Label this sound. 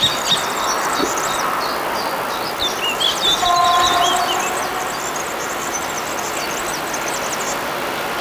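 bird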